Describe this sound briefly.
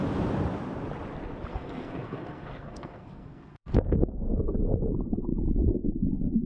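Seawater at the shoreline: small waves washing in.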